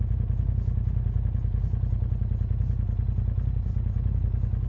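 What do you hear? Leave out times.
Polaris RZR side-by-side running steadily while driving over sand, heard from on board as a constant deep rumble.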